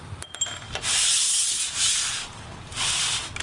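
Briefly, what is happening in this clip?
Small Phillips screwdriver backing screws out of a laptop's plastic bottom cover: a long run of quick clicks and ticks, with tiny metal screws clinking like coins several times.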